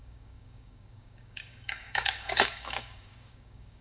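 A quick cluster of short clicks and rustles, starting about halfway through and loudest about two and a half seconds in, over a low steady hum.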